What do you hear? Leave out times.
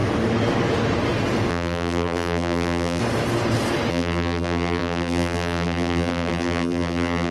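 Freight train of intermodal spine cars loaded with trailers rolling steadily past, steel wheels rumbling on the rails.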